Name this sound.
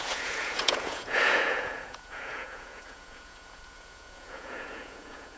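breathing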